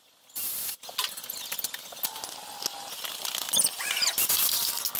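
A stiff plastic sheet crackling and scraping as it is flexed and pressed around a tubular steel frame, with scattered clicks and taps. The crackling is densest near the end.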